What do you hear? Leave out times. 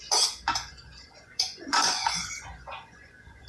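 Metal fork clinking and scraping against a stainless steel pot while twirling spaghetti: a quick string of sharp clicks and knocks.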